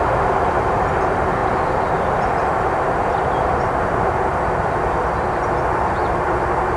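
Steady, even rumble of distant vehicle noise, with no change in level.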